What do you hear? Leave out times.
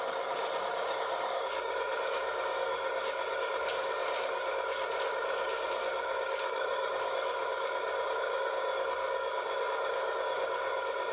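Williams O-gauge Genesis model locomotive's electric motors and gearing whirring steadily, a humming whine that holds even throughout.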